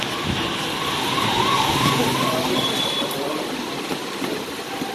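A 4 HP pulverizer grinding mill running, with a steady hum and rushing noise that holds the same level throughout.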